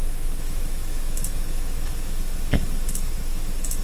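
A few soft computer mouse clicks, the clearest a little under three seconds in, over a low steady background hum.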